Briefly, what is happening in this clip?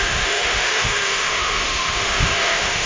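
Dolmar electric chainsaw running at full speed and cutting wood, its motor whine wavering and dipping a little under load.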